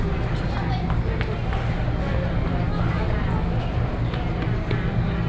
Chungli station, Taoyuan County - Station entrance
in the Station entrance, Zoom H4n+ Soundman OKM II
Zhongli City, 健行路地下道, 12 August 2013